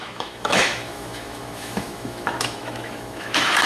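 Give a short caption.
Small die-cast toy trains and plastic track pieces being handled: a few sharp clicks and knocks.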